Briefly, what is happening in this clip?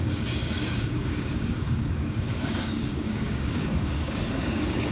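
A train rolling past at close range.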